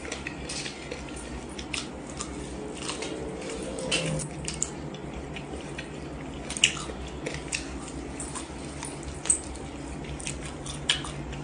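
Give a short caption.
Close-up eating sounds of spicy chicken feet: repeated wet, sticky bites and chewing with many small sharp clicks as skin and cartilage are pulled off the bones.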